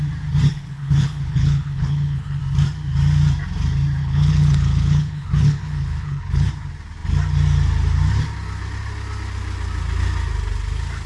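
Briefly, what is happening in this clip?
Six-wheel diesel dump truck's engine running while it manoeuvres on a dirt track, its note swelling and falling with the throttle amid some rattling.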